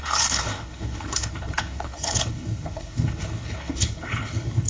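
A sip of soda drawn through a straw, a short hiss at the start, followed by a few scattered soft mouth clicks and lip smacks as the drink is tasted.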